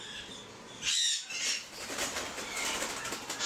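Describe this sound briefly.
Young blue-crowned conures flapping their wings in fluttering bursts as they try their first flights.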